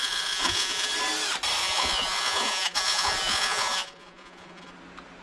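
Cordless drill drilling a hole in a steel mounting plate clamped in a bench vise: a steady high whine in three runs with two brief pauses, dipping in pitch twice, stopping about three and a half seconds in.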